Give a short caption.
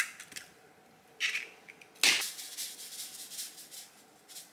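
A kitchen knife cutting strips of pickled radish (danmuji) on a wooden cutting board, one stroke at a time. Later, eggs are cracked against a glass bowl and beaten with a wire whisk, a quick run of clicks against the glass.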